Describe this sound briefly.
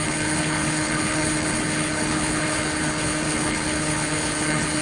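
Tek Sumo foam flying wing's electric motor and propeller whining steadily, with wind rush, heard from the plane's own onboard camera.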